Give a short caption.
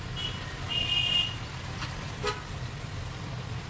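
Steady street traffic rumble with occasional short horn toots and scattered clicks.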